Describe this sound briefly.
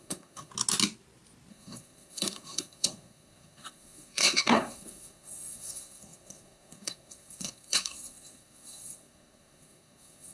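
Scattered small clicks, taps and scrapes of a screwdriver and gloved fingers working plastic and metal parts of the switch assembly inside an opened Bosch GWS 7-125 angle grinder's housing. The sounds come at irregular moments.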